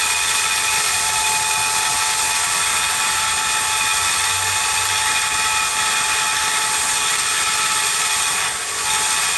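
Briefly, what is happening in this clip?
Electric mitre saw running with a steady whine.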